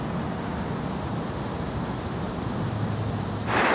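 A quick, slightly irregular series of short, high-pitched chirps, about four a second, over a low steady background rumble. A louder rush of noise comes in near the end.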